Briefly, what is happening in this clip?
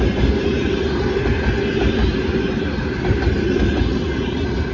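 Passenger train coaches rolling past at close range, their wheels running on the rails with a steady noise.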